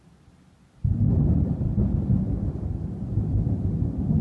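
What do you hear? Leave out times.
Thunder.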